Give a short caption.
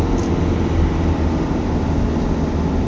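Car engine and tyre noise heard from inside the cabin while driving: a steady low rumble.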